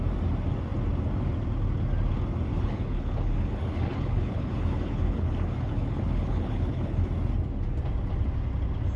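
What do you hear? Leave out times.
Kenworth T800 dump truck's diesel engine running with a steady low drone, heard inside the cab.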